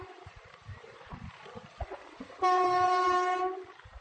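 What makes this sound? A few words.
train horn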